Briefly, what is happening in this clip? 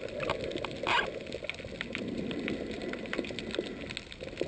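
Underwater sound on a coral reef: scattered sharp clicks and cracks over a low background.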